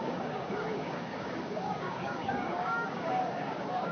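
Crowd at a football stadium: many distant voices talking and calling out at once, a steady murmur with no single voice standing out.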